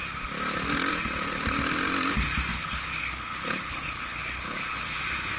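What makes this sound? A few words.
motocross bike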